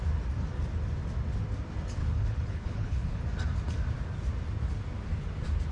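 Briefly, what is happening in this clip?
Wind buffeting the microphone outdoors: a loud, uneven low rumble, with a few faint clicks on top.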